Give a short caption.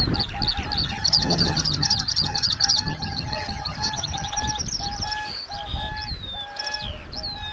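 A large flock of geese honking, many calls overlapping without a break.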